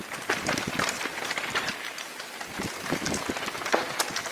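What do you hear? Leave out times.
Downhill mountain bike running fast over a rocky, loose trail: tyres crunching on stones and gravel, with a constant rattle of many small knocks from the bike, and wind buffeting the microphone.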